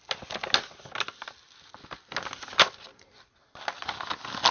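A rolled diamond painting canvas with its printed release paper being unrolled and flattened by hand, the paper and coated surface crinkling in scattered, irregular crackles. The sharpest crackles come near three seconds in and again near the end.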